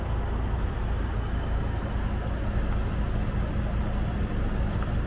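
A large vehicle engine running steadily, a low rumble.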